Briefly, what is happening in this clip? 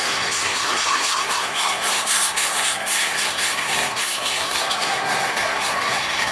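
Boeing 737-800's CFM56-7B jet engines as the airliner touches down and rolls out along the runway.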